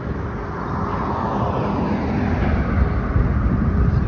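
Traffic noise from a vehicle passing on the street, swelling over a couple of seconds and then easing off.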